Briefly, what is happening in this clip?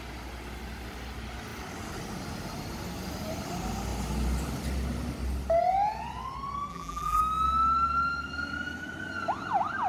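Fire engine's diesel engine pulling away.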